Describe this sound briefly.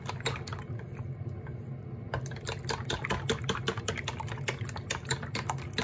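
Wooden chopsticks beating raw eggs in a small stainless steel saucepan.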